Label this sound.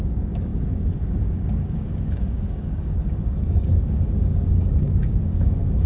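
car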